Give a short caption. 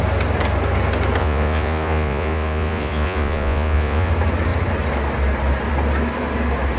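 Heavy earthmoving machinery at work.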